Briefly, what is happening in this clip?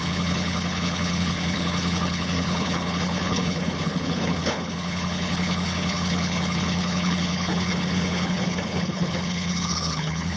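Eight-cylinder gasoline engine of a 1977 International Loadstar 1700 truck idling steadily.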